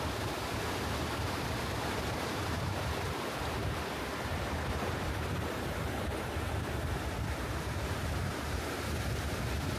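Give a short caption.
Choppy sea waves breaking and washing over a low rock shelf in a steady rush, with gusty wind buffeting the microphone in a low rumble.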